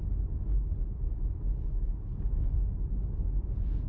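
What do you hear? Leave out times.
Steady low road and tyre rumble heard inside a moving electric car's cabin, a 2020 Tesla Model 3 Performance.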